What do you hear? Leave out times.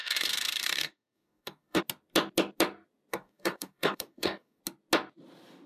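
Small neodymium magnet balls clicking sharply together in quick runs as rows and blocks are snapped onto each other.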